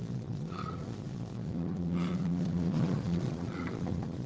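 Tornado rear flank downdraft wind, probably over 100 mph, buffeting a moving car, heard from inside the cabin with the windows up. The car's engine runs under it, with a steady hum standing out through the middle.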